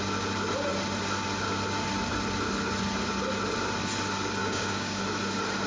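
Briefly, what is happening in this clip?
Steady mechanical hum of milking-parlour machinery.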